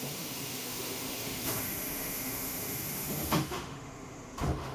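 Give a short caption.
Interior running sound of a JR 185 series electric train.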